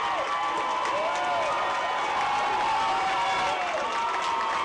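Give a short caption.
Theatre audience cheering and screaming, many high voices overlapping, with some clapping.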